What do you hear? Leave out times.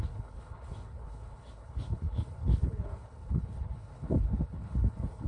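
Honeybees buzzing in large numbers around an open hive.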